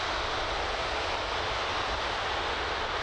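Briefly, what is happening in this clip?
Emirates Airbus A380-800's four jet engines running steadily at low power as the airliner taxis past: a continuous whine and rush of jet noise with a low rumble underneath.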